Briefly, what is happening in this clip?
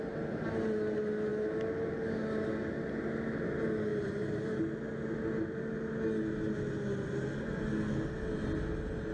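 Claas Jaguar 840 self-propelled forage harvester running under load while lifting silage, its engine and chopper giving a loud, steady high hum.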